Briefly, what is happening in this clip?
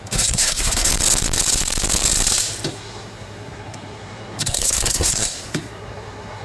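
MIG welder tack-welding a galvanised steel strip.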